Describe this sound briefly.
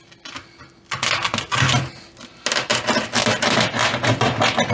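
A rolling pizza cutter wheel worked back and forth through a cheese pizza on a baking pan, crunching through the crust and rasping against the pan. It comes as two spells of rapid clicking and scraping.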